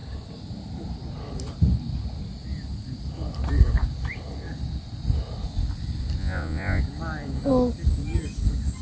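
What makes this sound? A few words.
ambience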